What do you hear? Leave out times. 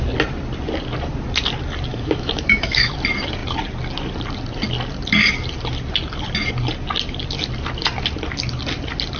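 Close-miked eating of noodles: wet chewing, mouth smacks and slurps in quick irregular clicks, with the odd tap of a fork on the plate.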